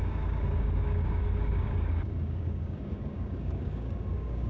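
Steady low rumble of a moving vehicle's engine and tyres on the road. About two seconds in the sound changes abruptly, the higher hiss dropping away while the low rumble goes on.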